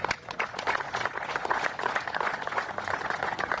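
Audience applauding: many people clapping at once in a dense, steady patter.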